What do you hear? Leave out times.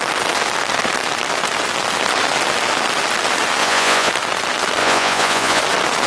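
Heavy rain falling steadily on wet pavement and hitting the umbrella held over the microphone, a dense, even hiss.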